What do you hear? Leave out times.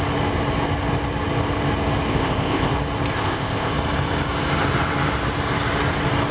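Steady road and engine noise inside a moving car's cabin, with a constant low hum.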